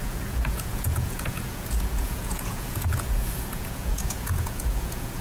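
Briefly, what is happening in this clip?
Typing on a computer keyboard: irregular, unhurried key clicks with short pauses between them.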